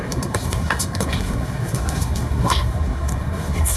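A few light clicks and taps of a dog's claws and a person's rubber-booted footsteps on a concrete kennel floor, over a steady low rumble.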